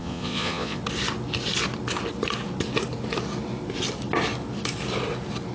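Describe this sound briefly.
Spatula scraping thick, wet batter out of a stainless steel mixing bowl into a metal baking pan.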